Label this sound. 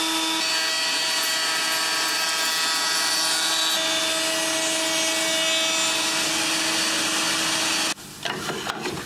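router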